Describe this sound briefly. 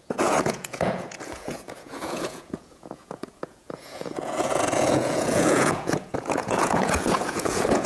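Knife blade slicing through the packing tape on a cardboard box: scraping and rasping strokes of the blade along the tape and cardboard.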